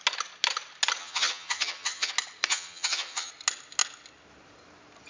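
Scattered hand clapping from a small group, several claps a second, dying away about three and a half seconds in.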